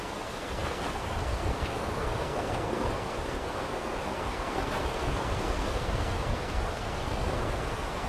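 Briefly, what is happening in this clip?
River whitewater rapids rushing steadily around an inflatable raft.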